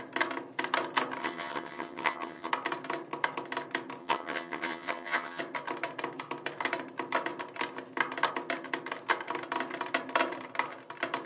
A sound of water drops in a drainpipe from melting snow, recorded with Sony PCM D100.